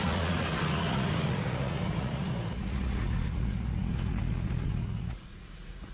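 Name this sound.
vehicle engine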